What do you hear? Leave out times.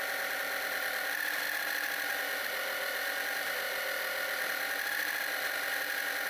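Motor of a radio-controlled model boat, heard close up from on board, running steadily with a high whine.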